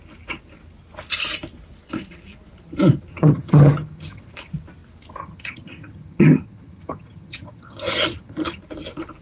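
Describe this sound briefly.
Close-miked chewing and slurping of spicy noodles: wet mouth clicks, with a few louder slurps spaced through the stretch. There are also light clicks of a fork against the plate.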